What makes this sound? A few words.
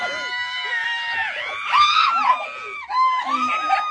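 screaming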